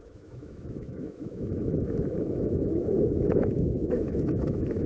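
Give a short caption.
Mountain bike riding fast down a dirt forest trail, heard from a camera on the bike: a low rumble of tyres and wind, broken by sharp rattles and knocks of the bike over bumps and roots.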